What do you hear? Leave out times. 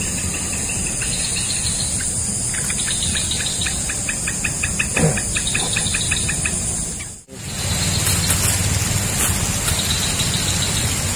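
Riverside insects and birds.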